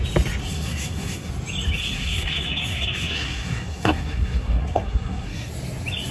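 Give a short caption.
Cloth and brush rubbing linseed oil over a hatchet's wooden handle and steel head, with a few small handling clicks.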